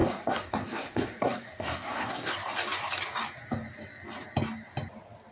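Wooden spoon stirring and scraping foaming caramel syrup in a nonstick frying pan, with irregular knocks of the spoon against the pan over a steady hiss from the bubbling sugar. The stirring dies down about five seconds in.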